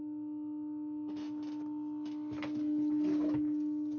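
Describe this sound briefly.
A steady low hum-like tone from the speaker of a 1949 Motorola VT73 television, slowly growing louder as the set warms up after being switched on. Its loudness swells and dips as the camera moves around the set.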